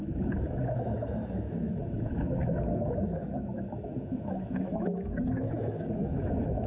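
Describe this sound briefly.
A diver's exhaled air bubbles rushing and gurgling past the microphone underwater make a continuous low rumble.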